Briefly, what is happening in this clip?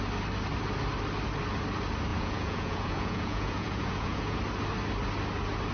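Steady mechanical drone of a bakery oven and its machinery.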